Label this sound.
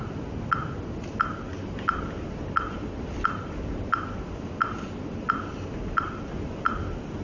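ticking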